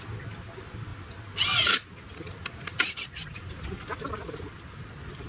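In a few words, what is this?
power drill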